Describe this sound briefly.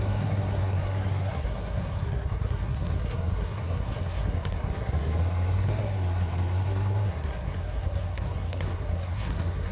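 ATV (quad bike) engine running under load while ploughing through deep snow, its note rising and falling with the throttle.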